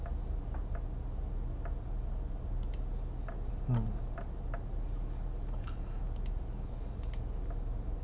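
Scattered computer mouse clicks and keyboard taps over a steady low hum, with a brief low voice sound about three and a half seconds in.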